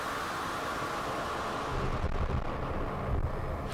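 Steady, noisy hiss with a bright band of distortion in the upper-middle range and no drums or voice; a low rumble comes in about halfway through.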